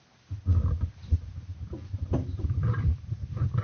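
Microphone handling noise: irregular low rumbling and thumps close to the microphone, starting about half a second in.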